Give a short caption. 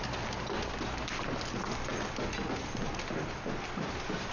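Firefighters' booted footsteps and gear knocking as they climb exterior stairs carrying a hose line.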